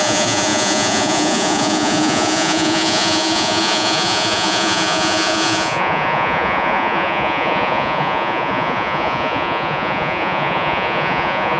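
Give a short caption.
Boeing 767 jet engines at taxi power passing close by, a steady whine whose pitch slowly falls.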